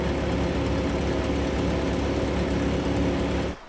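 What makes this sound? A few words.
boat engine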